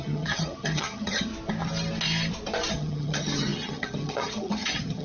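Metal spoon clinking and scraping against a glass bowl and a plate while pickled beans are moved about, in a string of irregular clinks.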